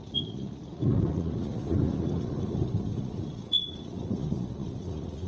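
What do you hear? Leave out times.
Thunder rumbling in a heavy rainstorm, heard from indoors through a window.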